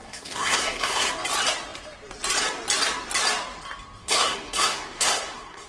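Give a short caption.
Pots and pans banged as a protest.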